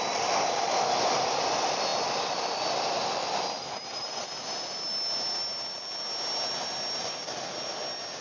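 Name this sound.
jet turbine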